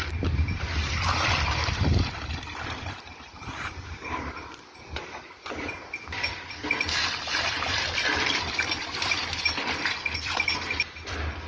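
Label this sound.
pouring water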